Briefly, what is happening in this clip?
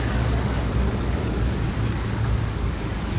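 Steady low rumble of street traffic, with a vehicle engine running nearby.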